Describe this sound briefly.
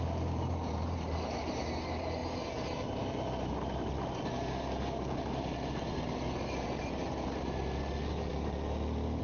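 Quad bike (ATV) engine running while riding over a gravel dirt track, its pitch rising and falling with the throttle, with a steady noisy rumble of tyres and travel over the rough ground.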